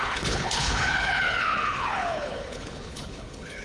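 A sharp impact about a second in, then a kendo fencer's long kiai shout whose pitch falls steadily over about two seconds.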